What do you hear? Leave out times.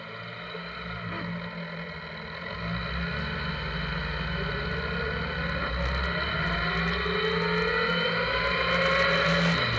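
A 1983 Honda GL1100 Gold Wing's flat-four engine, heard from the handlebars while the sidecar rig is ridden.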